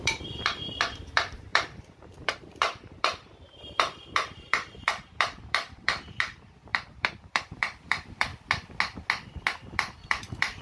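Metal pipe tapping a ball bearing out of the breaker hammer's part, struck lightly and repeatedly at about three strikes a second, with a short metallic ring on some strikes.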